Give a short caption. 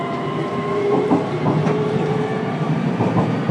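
JR Kyushu 303 series electric train heard from inside a motor car: the traction motors and inverter whine in several tones that climb slowly in pitch as the train gathers speed, over a steady running rumble.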